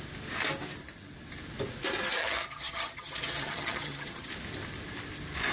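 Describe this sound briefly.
Fireman hand-firing AC16 steam locomotive 221A.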